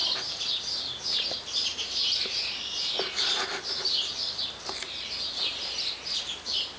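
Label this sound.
bird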